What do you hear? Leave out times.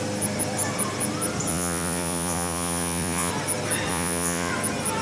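Insects chirping in a steady rhythm.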